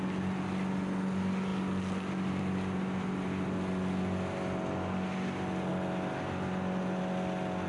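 Outrigger boat (bangka) engine running steadily at cruising speed, with water rushing and spraying along the hull.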